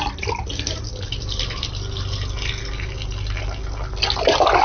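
Water poured from a plastic dipper over a baby monkey held above a bucket, splashing and trickling back into the bucket, with a louder splash near the end.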